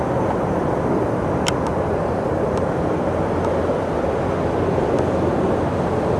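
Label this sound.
gas flare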